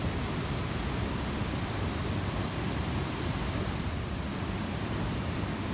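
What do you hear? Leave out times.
Tahquamenon's Upper Falls, a wide waterfall with a heavy flow pouring over its full width: a loud, steady rush of falling water.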